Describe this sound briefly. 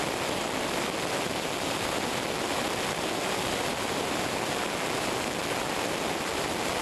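Steady rushing airstream over a wing-mounted camera on a Eurostar EV97 ultralight in cruise flight, an even noise with no distinct engine note.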